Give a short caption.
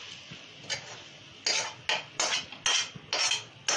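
A metal spoon knocking and scraping against an iron kadhai and a steel plate as cooked potato filling is emptied out of the pan. Irregular sharp taps.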